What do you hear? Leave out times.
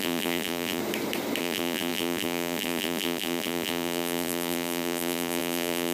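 Maine Coon kitten grooming its fur.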